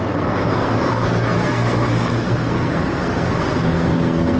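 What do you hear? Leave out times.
Street traffic with a motor vehicle's engine running close by, growing gradually louder.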